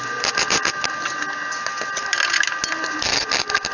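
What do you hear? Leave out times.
MIG welder plug welding through holes in a car wing's lip, played back sped up: a dense, irregular crackle of short clicks over a steady high tone, with three louder short bursts.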